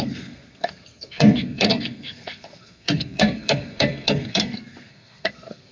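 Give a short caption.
Hammer blows on a metal tool held against a John Deere tractor's front wheel hub.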